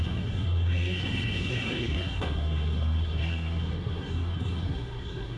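A car engine running with a steady low rumble, and a car horn sounding once for about a second and a half, a farewell toot as the car sets off. A sharp click follows just after the horn, and the engine rumble fades about four and a half seconds in.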